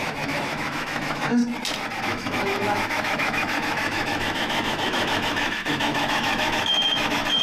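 Spirit box sweeping through radio stations: a steady, rasping static hiss, with two short high beeps near the end.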